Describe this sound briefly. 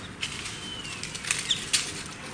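White-throated laughingthrushes foraging in dry leaf litter: repeated rustling of leaves, with frequent short bird calls scattered throughout. A single loud thump comes late on.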